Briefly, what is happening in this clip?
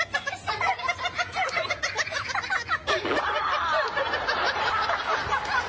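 Several people laughing, many short laughs overlapping one another.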